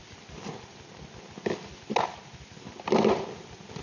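Near-quiet hall with a few short, soft noises, the loudest about three seconds in.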